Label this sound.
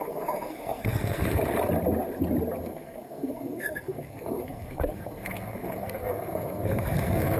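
scuba bubbles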